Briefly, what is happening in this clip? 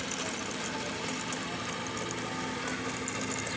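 Recorded engine sound of a real Tiger I tank, played back through the MP3 sound unit of a 1:16 Heng Long Tiger I RC tank as its engine effect, running steadily.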